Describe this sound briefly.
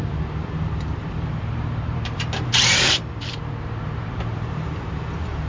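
Cordless driver whirring in several short bursts as it runs screws in or out of a metal equipment panel, over a steady low machinery hum.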